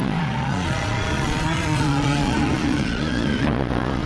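Stark Varg electric motocross bike being ridden on a dirt track: a motor and drivetrain whine that wavers up and down with the throttle, over steady wind and tyre noise. The whine fades near the end.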